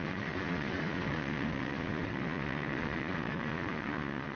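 Steady road noise heard from inside a moving vehicle: tyres and engine at driving speed, fading out near the end.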